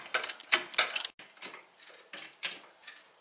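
Hydraulic floor jack being pumped by its handle while it lifts a car: a run of clicks and knocks, about two to three a second, that grow fainter and stop about three seconds in.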